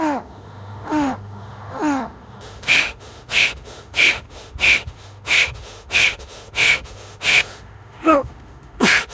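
A man's heavy breathing under exertion: three strained, moaning exhales that fall in pitch, then sharp rhythmic huffs of breath about one and a half a second while he jumps in place, with voiced groaning exhales again near the end.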